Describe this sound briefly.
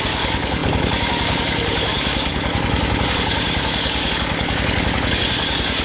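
Engine-driven circular sawmill blade ripping lengthwise through a large log, with the engine running under load. The sound is loud and steady.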